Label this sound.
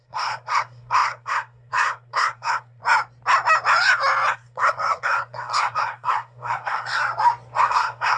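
cockatoo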